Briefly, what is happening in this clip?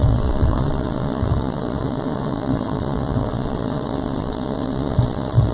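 A few scattered clicks of computer keys over a faint, steady room hum.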